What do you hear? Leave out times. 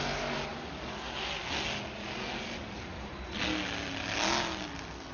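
Monster truck engines racing around a dirt track, revving up and down again and again in rising and falling sweeps of pitch.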